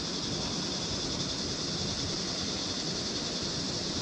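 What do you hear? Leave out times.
Steady high-pitched insect buzzing over faint outdoor background noise.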